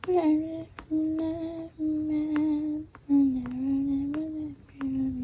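A voice softly humming a slow tune in a string of held notes with short breaks between them. The pitch dips lower in the middle.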